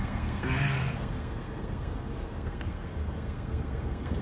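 A motor vehicle's engine running with a steady low rumble, with one short, brighter sound about a second in.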